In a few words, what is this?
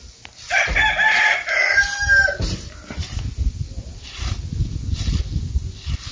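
rooster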